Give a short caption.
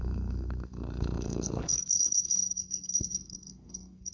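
Calico cat purring close to the microphone.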